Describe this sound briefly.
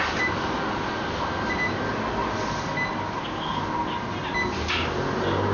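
Cordless phone keypad beeping as a number is dialled.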